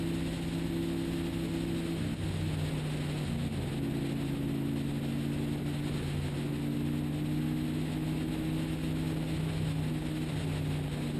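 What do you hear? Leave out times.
Motorcycle engine running at a steady highway cruise, its tone drifting slightly up and down a few times, under continuous wind rush over the microphone.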